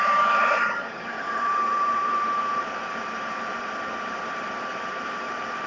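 Embossing heat tool blowing hot air with a steady fan whine, melting white detailed embossing powder on a stamped sentiment. It is louder for the first three seconds, dipping briefly about a second in, then runs evenly.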